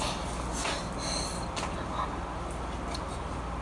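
Steady low background hum with a few faint clicks and rustles of handling; the sharpest is a single click about a second in.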